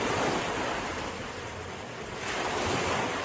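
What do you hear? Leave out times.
Small sea waves breaking and washing up a sandy beach.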